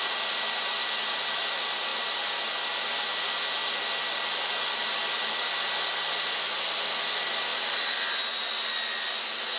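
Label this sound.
table saw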